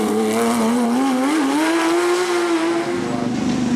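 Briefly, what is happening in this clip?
Race car engine working hard on a hillclimb, its note swinging up and down with the throttle.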